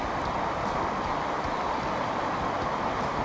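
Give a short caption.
Shallow river water rushing over stony riffles, a loud, steady rush.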